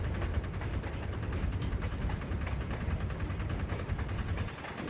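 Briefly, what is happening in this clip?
Twin WDG-4 diesel locomotives hauling a BCNA freight train past at a station.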